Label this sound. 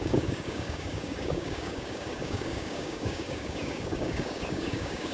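wind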